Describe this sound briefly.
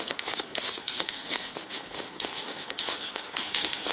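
Chalk writing on a chalkboard: a quick, irregular run of faint scratches and taps as words are written.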